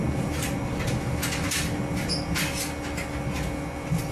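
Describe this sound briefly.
Light clicks and taps of small tools and a circuit board being handled against a camcorder's metal chassis and a metal tray, at irregular moments, over a steady background hum.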